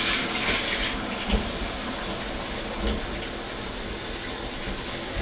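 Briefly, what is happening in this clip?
Water rushing through a just-opened supply valve and copper piping into a drained residential water heater tank as it refills.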